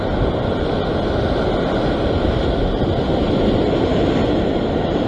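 Steady wash of ocean surf breaking over a coastal rock shelf, mixed with a low rumble of wind on the microphone.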